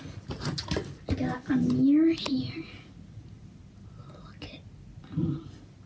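A child's quiet, mumbled voice for the first three seconds or so, with a short rising hum about two seconds in. It then goes nearly quiet, apart from one brief soft sound near the end.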